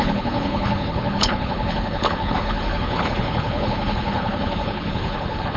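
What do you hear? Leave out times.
Steady hum of a running engine, with a few light clicks and clinks of small metal motorcycle engine parts being handled.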